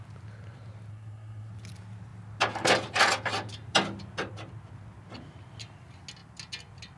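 Metal hand tools clicking and clinking on the valvetrain as a box-end wrench and screwdriver work a rocker arm's adjusting screw and locknut during a valve clearance adjustment. A burst of loud clicks comes about two and a half to three and a half seconds in, followed by scattered lighter ticks.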